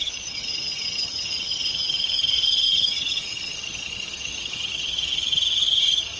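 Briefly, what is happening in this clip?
Night insects calling.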